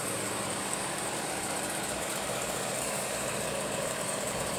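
An engine idling steadily, a constant unchanging hum with a steady high hiss over it.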